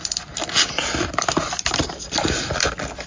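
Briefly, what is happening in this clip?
Plastic casing of an Eco-Sol Max ink cartridge being pressed shut by hand.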